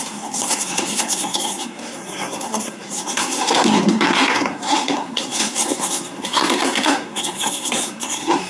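Brush bristles scrubbing a circuit board in quick back-and-forth strokes, a dry rasping scratch that gets louder about three and a half seconds in.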